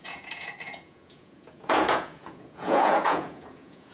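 Metal parts of a Taco 1900 series pump knocking and rattling as the motor and its cover bracket are handled on a table: a sharp clank about two seconds in, then a longer metallic rattle.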